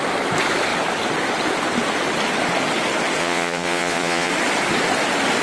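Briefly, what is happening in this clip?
Shallow, rocky river flowing fast over stones and riffles: a steady rush of water.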